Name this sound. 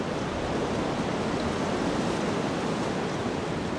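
ambient noise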